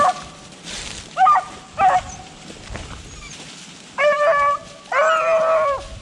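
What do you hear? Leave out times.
Hunting beagles baying in the brush: a few short yelps.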